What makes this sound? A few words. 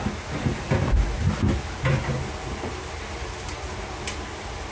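kitchen utensils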